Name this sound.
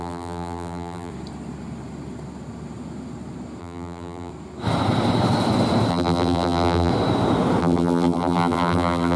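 truck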